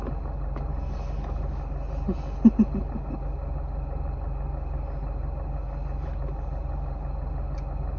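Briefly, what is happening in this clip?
Steady low hum of a car idling, heard from inside the cabin. A few small clicks and knocks from food being handled and eaten cut through it.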